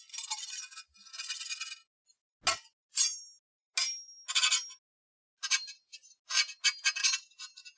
Sound effects > Objects / House appliances
Knives or Swords Scraping Together
Two knifes held together and rattling slightly. Made for that specific moment in a duel where two swordsmen hold their blades together and are still putting pressure on them, creating a very quiet clattering noise. I couldn't find anyone else who had this sound so I recorded it myself.
blade, clatter, clattering, contact, duel, echo, knife, metal, metallic, scrape, scrapping, sword, together